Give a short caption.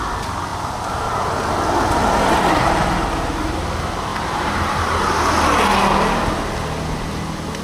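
Road traffic: vehicles passing one after another, about five passes that swell and fade over a steady low engine rumble.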